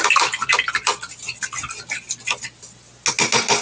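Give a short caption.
A crumpled paper towel crackling and rustling as it is handled, likely to wipe a paintbrush.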